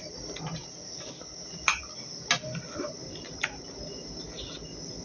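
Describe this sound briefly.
Close-up eating sounds from someone eating by hand: scattered sharp mouth clicks and smacks while chewing, with fingers working food on a metal plate, over a faint steady high-pitched whine.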